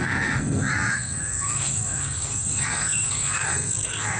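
Crows cawing: two caws in the first second, then a few more calls about three seconds in.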